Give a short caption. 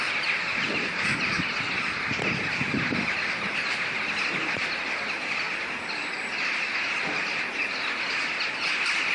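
A large flock of birds flying overhead and calling all together, a dense, unbroken chattering din.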